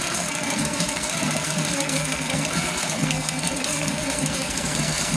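Baby Lock Coronet longarm quilting machine running steadily, its needle stitching rapidly through the quilt layers as the quilt is guided under it.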